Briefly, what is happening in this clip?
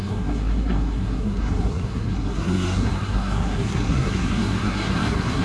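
The 42-horsepower diesel engine of a 2008 Bobcat 331 mini excavator runs with a steady low rumble while the machine works its boom and swings its house. A hum from the working hydraulics comes and goes.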